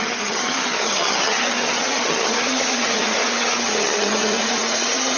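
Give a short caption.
Turbocharged diesel engine of an International Pro Stock pulling tractor running at full throttle under load as it drags the weight sled.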